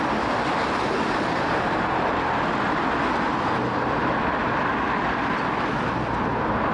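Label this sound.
traffic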